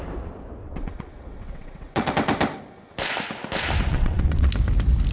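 Battle gunfire: a short rapid burst of machine-gun fire about two seconds in, two single shots after it, then a steady low rumble with scattered shots cracking through it. An echoing rumble dies away in the first second.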